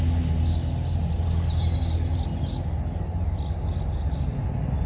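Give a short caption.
Small songbirds calling.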